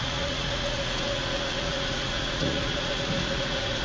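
Steady fan hum, with a constant faint high whine over a low drone.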